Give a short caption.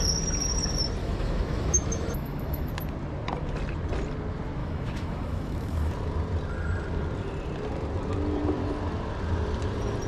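City street traffic heard from a moving bicycle, over a steady low rumble.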